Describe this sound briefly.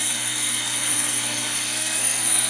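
NutriMill electric grain mill running steadily and loudly, grinding einkorn wheat kernels into flour, with a constant machine hum and whine.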